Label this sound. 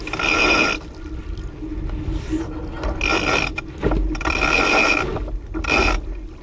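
winch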